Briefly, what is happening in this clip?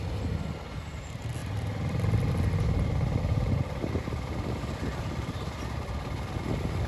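A vehicle driving along a concrete road.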